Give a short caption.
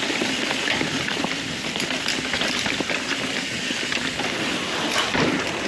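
Mountain bike rolling fast down a dry, loose dirt trail: tyres on loose dirt with a steady rushing noise, and many small rattles and clicks from the bike.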